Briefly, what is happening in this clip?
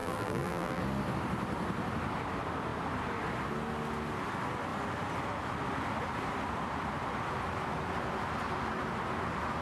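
Steady rushing noise of jet airliner engines, holding at an even level.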